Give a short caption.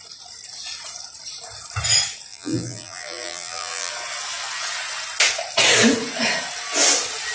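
Spiced potato curry simmering and bubbling in a pan on a gas burner, a steady soft hiss. Several short, sharp sounds break in.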